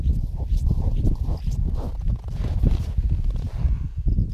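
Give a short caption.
Wind buffeting the microphone with a dense, gusting rumble, mixed with crunching snow and handling noise as a tip-up is set over an ice-fishing hole.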